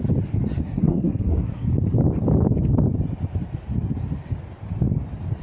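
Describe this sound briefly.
Wind buffeting the phone's microphone: a loud, low rumbling that rises and falls in gusts.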